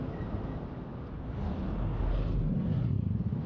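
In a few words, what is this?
car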